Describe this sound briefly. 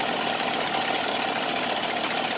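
Diesel truck engine running steadily at a constant speed. Trash in the fuel tank's pickup tube is restricting its fuel supply, so the supply-side vacuum reads far too high and the fuel pressure drops.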